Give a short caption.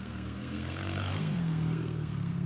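Small pit bike engine revving up and down as the bike rides around a dirt track, the pitch rising and falling repeatedly and loudest in several close passes.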